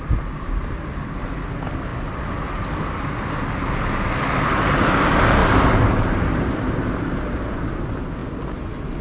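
A road vehicle passing by: its noise swells, is loudest about four and a half to five and a half seconds in, then fades away, over a steady low rumble.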